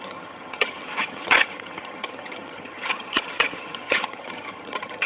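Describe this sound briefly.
Inline skates knocking and clacking on hard ground during flatland tricks: a series of sharp, irregularly spaced clacks as wheels and frames land and strike the surface.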